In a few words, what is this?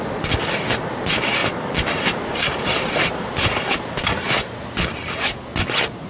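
rubbing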